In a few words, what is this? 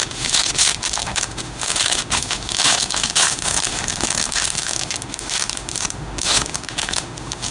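foil wrapper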